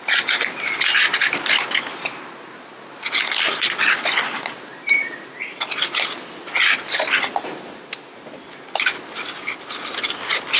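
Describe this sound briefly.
Pages of a paperback book being flipped through by hand: faint paper rustling and page flaps in several bursts, with short pauses between.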